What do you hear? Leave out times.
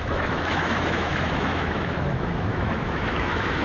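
Ocean surf washing against the rocks of a jetty: a steady rush of water.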